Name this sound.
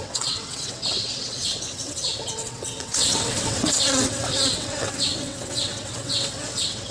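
chewing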